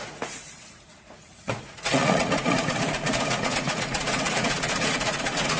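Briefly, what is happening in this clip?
Chain-link fence weaving machine running as it weaves wire into mesh.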